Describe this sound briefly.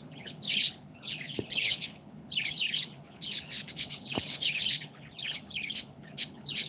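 A flock of budgerigars chattering and chirping non-stop in quick, overlapping bursts of high-pitched twittering.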